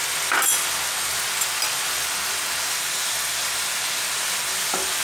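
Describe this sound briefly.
Ash gourd peel pieces sizzling in a frying pan with a steady hiss, and a spoon stirring them, giving a few sharp clinks and scrapes against the pan.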